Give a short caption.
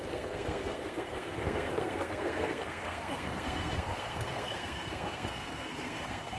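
A train running by.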